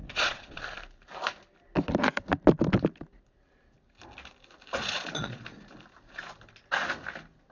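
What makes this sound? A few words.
hand tools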